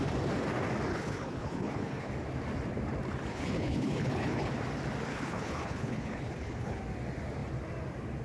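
Small waves breaking on a sandy beach, surging louder twice, about a second and three and a half seconds in, with wind buffeting the microphone.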